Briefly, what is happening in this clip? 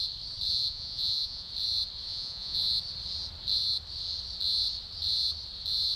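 A dense chorus of green grocer cicadas (Cyclochila australasiae), thousands singing at once as a loud, shrill drone.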